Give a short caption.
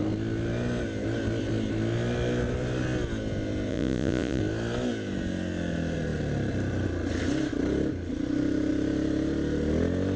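Dirt bike engine running hard while being ridden.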